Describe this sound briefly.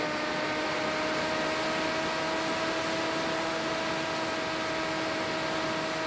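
Electric motor and propeller of an FX-61 flying-wing RC plane in flight, recorded by its onboard camera: a steady whine over airflow hiss.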